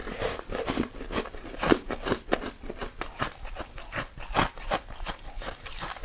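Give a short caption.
Close-miked biting and crunching of a frozen ice treat, with repeated sharp crunches and chewing.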